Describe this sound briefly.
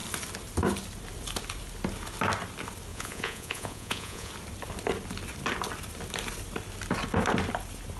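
Reformed gym chalk crushed by hand, crunching and crumbling in irregular bursts of dry crackles.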